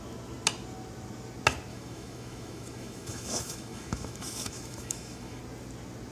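Knife and frosting work on cupcakes: two sharp clicks of the knife against the dish, then softer scraping and squishing of frosting with a low knock about three and a half seconds in, over a steady low hum.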